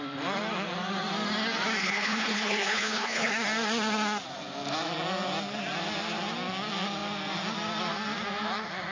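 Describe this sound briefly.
Motocross dirt bikes' engines revving hard, the pitch climbing and dropping over and over as the riders accelerate and shift. The sound changes abruptly a few times.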